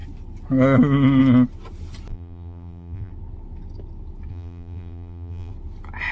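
A person's voice gives a loud warbling, wavering sound about a second long, mimicking a fish's bubbling "blue, blue, blue". A shorter, softer sound follows near the end over a steady low hum.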